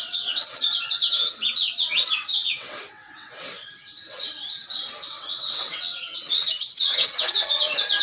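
Male kecial kuning (Lombok yellow white-eye) singing in two long bouts of fast, high chattering notes, with a short break of about a second and a half between them.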